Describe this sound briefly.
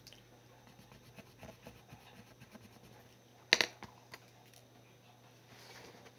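Writing by hand in a paper notebook: light pen scratching and small ticks.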